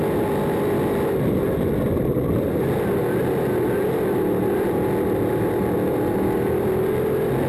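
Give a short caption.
Crate V8 engine of a dirt-track modified race car at racing speed, heard from inside the cockpit.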